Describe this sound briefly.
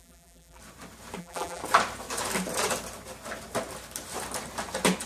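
Tissue paper and plastic packaging rustling and crinkling, with small clicks and knocks, as small toy pieces are dug out of a cardboard box.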